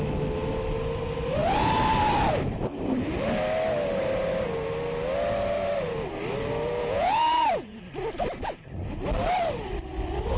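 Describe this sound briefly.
FPV quadcopter's brushless motors and propellers whining, the pitch rising and falling with the throttle.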